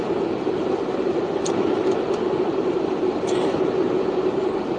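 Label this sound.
background noise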